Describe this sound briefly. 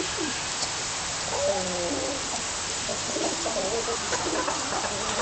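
Birds calling over a steady outdoor background hiss.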